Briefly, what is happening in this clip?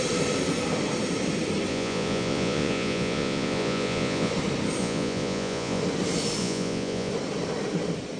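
ICE high-speed electric train pulling out along the platform, its carriages rolling past with a dense rumble and several steady high whining tones, some of them rising in pitch, getting slightly louder. A few sharp clacks come in the later part.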